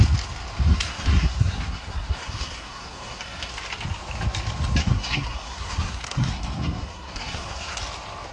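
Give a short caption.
Bricklayer's trowel scraping and tapping on wet mortar and brick, short clicks scattered throughout, over an irregular low rumble and a faint steady hum.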